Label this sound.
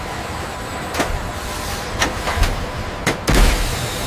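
factory machinery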